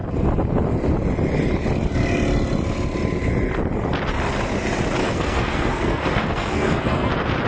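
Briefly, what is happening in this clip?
Go-kart engines running as racing karts pass on the track, heard through heavy wind buffeting on the microphone.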